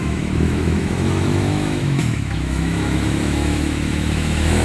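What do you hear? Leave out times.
Motorcycle engine running close by, its pitch rising and falling.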